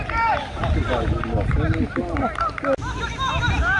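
Several voices calling and talking across an amateur football pitch during play, with a laugh near the end.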